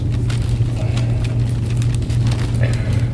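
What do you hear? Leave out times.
Deep-tissue massage on a bare back: forearm and elbow pressing and rubbing on skin, with many small crackling clicks over a steady low hum.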